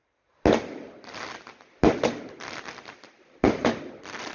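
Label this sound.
firework cake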